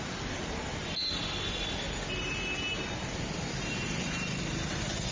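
City street traffic: a steady rumble of engines and tyres from passing cars, scooters and buses, with two brief high-pitched tones partway through.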